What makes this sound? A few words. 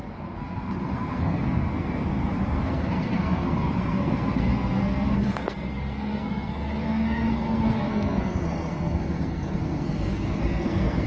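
engine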